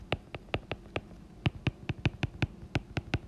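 Hard stylus tip tapping and clicking on an iPad's glass screen while handwriting chemical formulas: quick, uneven clicks, several a second.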